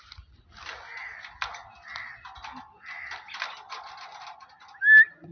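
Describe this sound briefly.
Rose-ringed parakeet chattering softly in a run of short scratchy sounds.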